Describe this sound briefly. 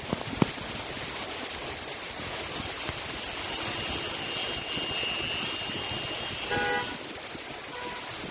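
Heavy rain and floodwater making a steady hiss over a flooded road with traffic.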